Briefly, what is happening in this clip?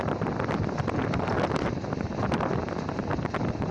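A passenger train running along the track, heard through heavy wind buffeting the microphone held at an open carriage window. The noise is steady and loud, broken by many short knocks and gusts.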